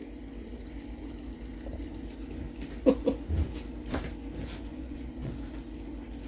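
Steady low hum of a kitchen, with a few light knocks from things being handled on the counter.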